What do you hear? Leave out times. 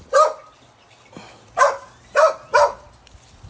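A dog barking.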